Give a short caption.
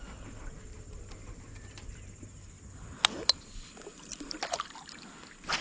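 Handling noise in a plastic fishing kayak.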